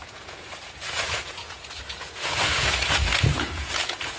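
Bubble-wrap packaging rustling and crinkling as it is handled and opened, in two stretches: a short one about a second in and a longer one from about two and a half to four seconds in.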